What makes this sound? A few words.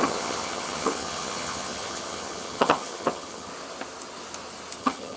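burning television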